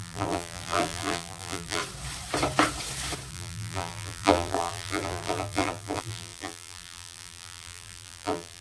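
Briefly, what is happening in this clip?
Wooden spatula stirring and scraping a thick onion-and-spice masala in a nonstick kadai.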